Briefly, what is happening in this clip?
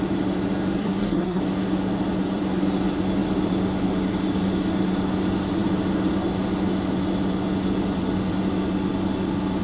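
Steady, unbroken drone of jet aircraft on an airport ramp heard from inside a vehicle cabin: a low hum with fainter whining tones above it, holding level throughout.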